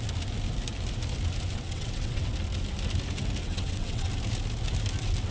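Steady low rumble of road and engine noise heard inside a moving car's cabin while driving.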